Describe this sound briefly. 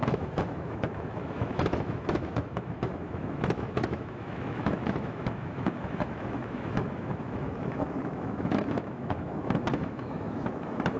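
Aerial fireworks shells bursting in a continuous, irregular series of bangs, several at times in quick succession, over a steady background din.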